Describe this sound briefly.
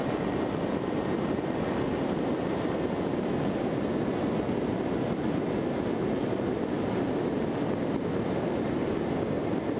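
Skywalker FPV model plane's electric motor and propeller running steadily under power, mixed with rushing airflow on the onboard camera's microphone. A faint steady whine sits above the noise.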